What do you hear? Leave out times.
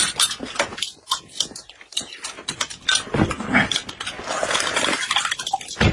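Close-miked eating sounds: irregular lip smacks, slurping and sipping of noodles and thick corn porridge, with occasional sharp clinks of metal spoons against glass cups.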